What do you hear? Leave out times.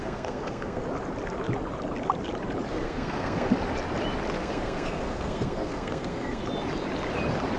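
Steady rushing outdoor ambience of wind and water.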